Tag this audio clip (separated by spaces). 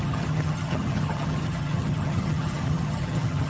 engine machinery compressor Operation pump Hum machine generator industrial water motor mechanical